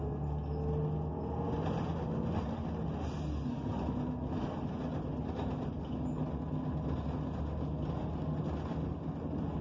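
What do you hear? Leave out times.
Interior sound of a NABI 45C transit bus under way: its Cummins Westport ISL G natural-gas engine and Allison B400R automatic transmission.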